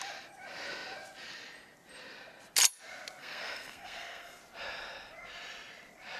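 Footsteps crunching through snow at a walking pace, with two sharp clicks, one just after the start and one about two and a half seconds in.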